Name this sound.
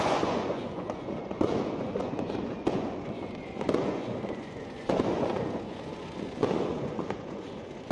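firecrackers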